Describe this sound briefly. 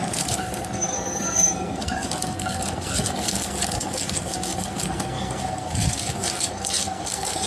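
Plastic courier pouch crinkling and rustling in irregular crackles as it is turned over in the hands, over a steady background hum.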